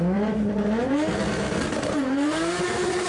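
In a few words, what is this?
car engine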